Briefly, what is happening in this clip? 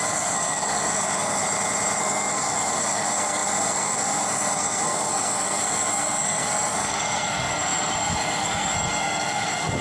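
Western Star 4900SA truck's diesel engine running steadily with a steady high whine, as the truck's hydraulics drive the Hiab 1055E articulated crane extending its telescopic boom.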